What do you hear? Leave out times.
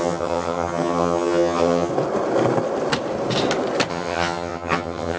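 Skateboard wheels rolling on smooth concrete with a steady hum, broken again and again by sharp clacks of the board hitting the ground.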